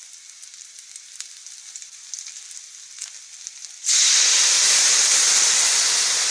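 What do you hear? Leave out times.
A metal ladle scrapes and taps against a metal wok as onion and garlic are stirred in sizzling oil, and the pan rings briefly with each stroke.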